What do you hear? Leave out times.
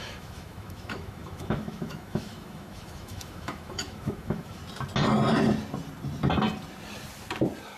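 Steel keyway broach being handled and set into a cast pulley's bore: light metal clicks and clinks.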